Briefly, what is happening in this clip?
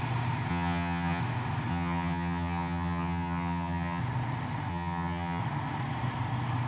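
New Holland FX450 self-propelled forage harvester working steadily in standing wheat, its engine and chopper running as it cuts and blows wholecrop silage, with a tractor and trailer running alongside.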